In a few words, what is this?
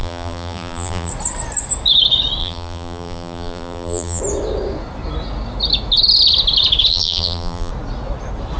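bird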